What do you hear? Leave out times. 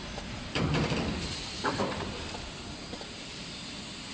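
Toilet paper production line machinery running with a steady high whine.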